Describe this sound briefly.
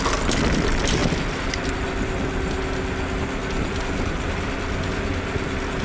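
Riding a scooter along city streets.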